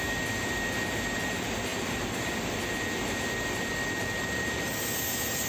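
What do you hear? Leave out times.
Steady, loud drone of running machinery, such as nearby engines.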